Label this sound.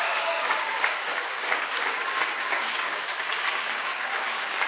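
crowd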